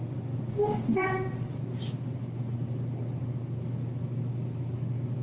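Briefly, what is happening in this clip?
Electric pottery wheel motor humming steadily.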